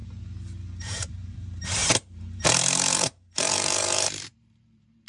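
Power drill boring a hole through the wall for the cable. The motor runs steadily while the bit bites in four loud grinding bursts, and then the drill stops about four seconds in.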